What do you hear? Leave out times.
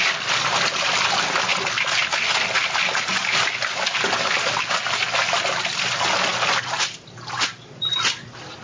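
Water running and splashing in a restaurant kitchen.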